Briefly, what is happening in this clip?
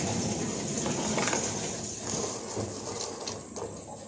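A person eating fried rice vermicelli close to the microphone: slurping and chewing the noodles.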